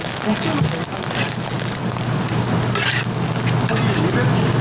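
Eggs, vegetables and ham slices sizzling on a flat griddle, with a metal spatula clicking and scraping against the plate. One sharp knock comes just under a second in.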